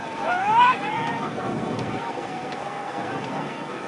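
Racing-boat crew shouting over the rush of river water and wind on the microphone, with one loud shout rising in pitch about a second in.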